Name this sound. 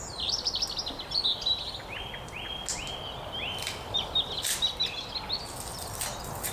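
knife chopping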